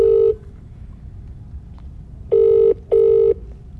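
Ringback tone of an outgoing phone call playing through a smartphone's loudspeaker: one short beep near the start, then a pair of short beeps close together about two and a half seconds in. It is the sign that the call is ringing at the other end and has not yet been answered.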